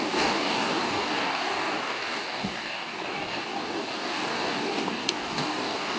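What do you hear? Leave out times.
Small sea waves washing in on a sandy shore, with water sloshing around wading dogs.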